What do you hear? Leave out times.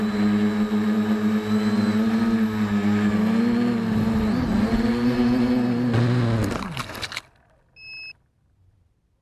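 Electric motors and propellers of an FPV quadcopter whining steadily, heard close up from its onboard camera, the pitch wavering up and down as the throttle changes.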